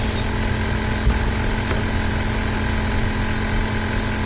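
Steady low rumble with a faint even hum, background noise under the recording, with one soft low thump about a second in.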